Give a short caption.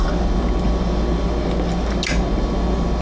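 A person chewing food close to the microphone.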